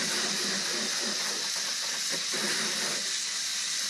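Garden-hose spray nozzle jetting water onto an outboard motor's lower unit and splashing onto concrete, a steady loud hiss, rinsing off the degreaser.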